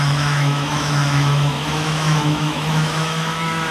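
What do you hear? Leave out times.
Electric angle grinder with a sanding disc running steadily while it sands a wooden axe handle, its motor pitch wavering slightly as the disc is pressed into the wood and eased off.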